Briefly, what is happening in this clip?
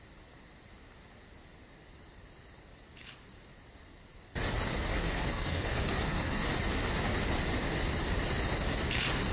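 Crickets trilling in a steady high-pitched chorus over a faint hiss, with two brief chirps.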